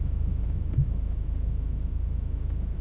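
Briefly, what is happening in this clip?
Iveco Daily 35S12's 2.3 HPI four-cylinder turbodiesel idling at a standstill, a steady low rumble heard from inside the cab, with a few sharp clicks.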